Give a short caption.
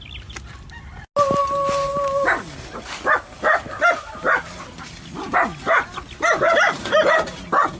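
A dog barking over and over in quick runs of short barks.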